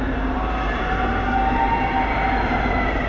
berlin, littenstr. - diffuse sound field in courtyard
diffuse sound field: echoes and reflections of the nearby christmas market fun fair. a helicopter appears at the end, maybe a sign for the increased security measures against terroristic threads this year...
Berlin, Deutschland, 5 December 2010, ~21:00